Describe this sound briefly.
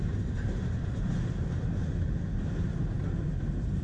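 Freight train cars rolling steadily past, with the continuous rumble of steel wheels on rail from covered hoppers, a tank car and autorack cars.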